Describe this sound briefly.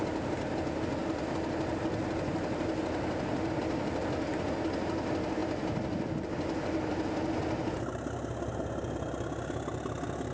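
English Electric Class 37 diesel-electric locomotive's engine running as it moves through the yard.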